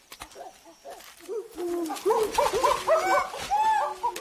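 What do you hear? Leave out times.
Several chimpanzees calling together.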